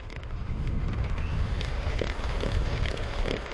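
Electric hand mixer running steadily, its beaters whisking muffin batter in a bowl, with a few faint clicks.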